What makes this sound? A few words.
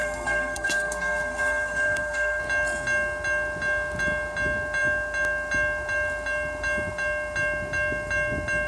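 crossing bell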